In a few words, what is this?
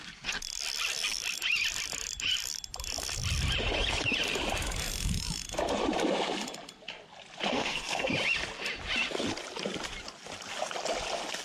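fish splashing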